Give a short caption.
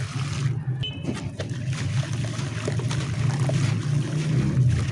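Wet, crumbly concrete chunks being squeezed and broken apart by hand in a tub of water: continuous splashing, sloshing and trickling with gritty crumbling, over a steady low hum.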